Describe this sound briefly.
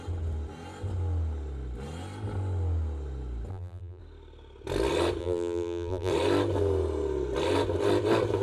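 BMW 520i's two-litre engine revved repeatedly through a straight-through stainless exhaust with no catalytic converter or resonator, the note climbing and dropping back with each blip, with sharp cracks at the peaks.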